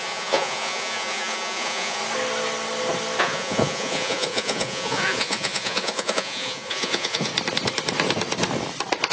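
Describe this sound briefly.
Workshop handling of wooden chair parts: scattered knocks and clatters as wooden pieces are set down and fitted together, with fast runs of rattling clicks in places, over a steady background hum.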